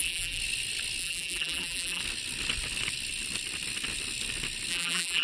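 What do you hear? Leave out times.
Mountain bike riding over a rough, rutted dirt track: tyres crunching on dry dirt and the bike rattling and clicking over bumps, with a steady hiss.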